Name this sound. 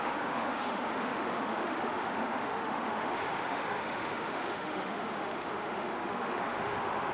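road traffic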